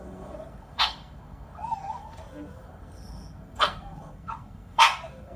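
Border terriers barking inside the house, heard through a front door that is open a crack: a few single sharp barks spaced a second or more apart, the loudest near the end. They are occasional barks rather than frantic, continuous barking.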